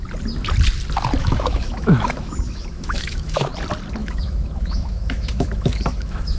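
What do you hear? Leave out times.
Paddle strokes and water splashing from a small boat being paddled, over a low steady rumble.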